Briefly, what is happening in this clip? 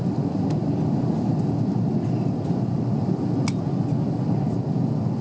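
Steady roar of an Airbus A330's engines and airflow heard inside the passenger cabin.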